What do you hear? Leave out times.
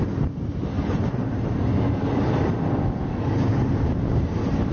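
Double-stack intermodal freight train passing close by: the loud, steady rumble and clatter of its car wheels on the rails, dipping briefly a couple of times.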